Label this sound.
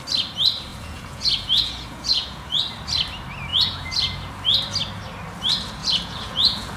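bird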